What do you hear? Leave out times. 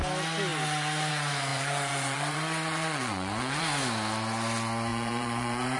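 Chainsaw cutting into a tree, its engine pitch rising and falling as it bogs in the cut and revs back up, with two deep dips.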